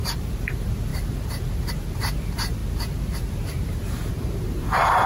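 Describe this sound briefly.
Paintbrush stroking paint across a canvas: near silence with a few faint ticks.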